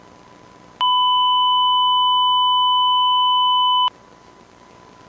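Broadcast test tone that goes with a colour-bar test card on a DVB-T test channel: a steady, loud single-pitch beep that starts abruptly about half a second in and cuts off about three seconds later. A much fainter tone of the same pitch hums underneath before and after.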